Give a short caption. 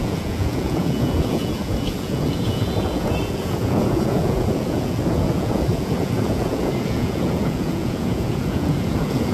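Steady wind rumbling on the microphone over the wash of surf on a beach.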